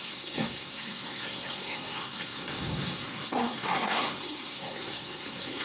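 Fish deep-frying in a wok of hot oil: a steady sizzling hiss. A few louder scrapes and knocks of a metal slotted skimmer against the wok come about three and a half seconds in.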